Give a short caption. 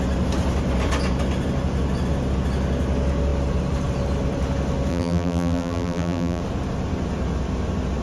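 Diesel engine of a 2008 New Flyer D40LF city bus running under way, heard from inside the bus.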